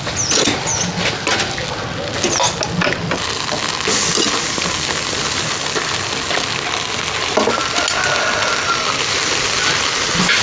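Metal tongs clicking against a metal bowl and a wire grill rack, then marinated quail sizzling steadily on the rack over a charcoal fire from about four seconds in, with a few more clicks of the tongs.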